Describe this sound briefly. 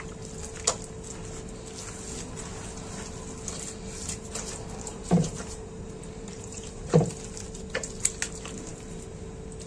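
Hands working a crumbly mix of barley flour and homemade leaven in a glazed clay dish: faint scattered rustles and small ticks, with a few louder short knocks. A faint steady hum runs underneath.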